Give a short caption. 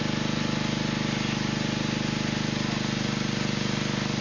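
An engine running at a constant speed: a steady drone of several fixed tones that holds without rising or falling.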